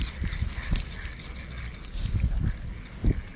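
Small largemouth bass splashing at the water's surface as it is reeled in on a spinning reel, with a few knocks of the rod and reel being handled, one sharp click about half a second in.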